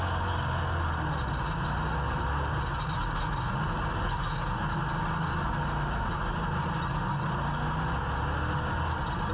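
Dirt-track stock car's engine running hard, heard from inside the cockpit, its revs rising and falling through the laps.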